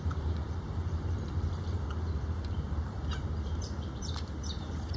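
Outdoor ambience of short, high bird chirps, several of them in the second half, over a steady low rumble.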